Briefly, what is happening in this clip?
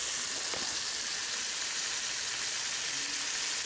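Jurel (horse mackerel) steaks frying in garlic margarine in a pan.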